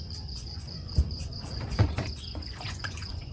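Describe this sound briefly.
Night insects chirring steadily in a high pitch, over water sloshing in a plastic basin and the clatter of vegetables and fruit being washed and peeled by hand.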